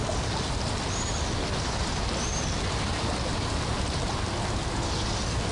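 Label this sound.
background noise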